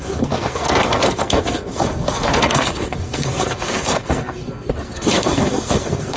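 Christmas wrapping paper rustling and crinkling as it is unrolled and folded around a gift, in quick irregular crackles, with a louder crackle about five seconds in.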